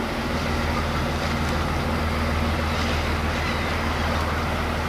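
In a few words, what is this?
boat engine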